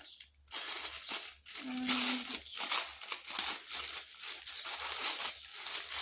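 Packaging crinkling and rustling in irregular crackles as a small carrying case for a Nintendo Switch is unwrapped by hand.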